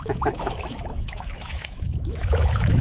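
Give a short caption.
A hooked singara catfish (giant river catfish) thrashing in shallow water as it is drawn in on the line, with irregular splashes and sloshing water.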